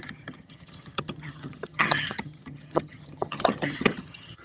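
Irregular metallic clicks and knocks as a wrench works the bolt on a Nissan Versa's steering-shaft universal joint, with sharper knocks about two, three and four seconds in, over a steady low hum.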